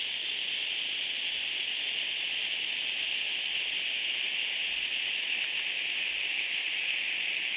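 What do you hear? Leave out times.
Two Bengal flare torches burning with a steady hiss that slowly sinks in pitch.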